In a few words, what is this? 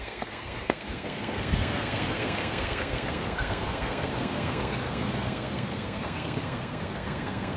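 wind and rain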